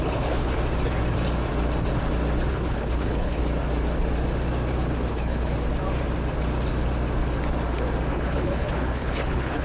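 A motor vehicle's engine idling: a steady, even low hum that does not change.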